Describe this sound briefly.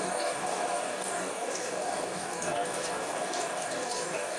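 CNC lathe cutting a thread on a long, slender workpiece with flood coolant pouring over it: a steady mix of running machinery and splashing liquid.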